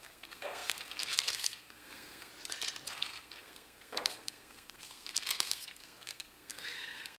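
Sheets of paper rustling and being shuffled at a lectern, picked up close by the microphone, in several short crinkling bursts; the sound cuts off abruptly near the end.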